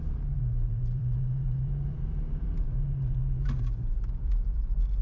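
Car interior noise while driving: a steady low engine drone with road noise, heard from inside the cabin. A brief sharper sound cuts in about three seconds in.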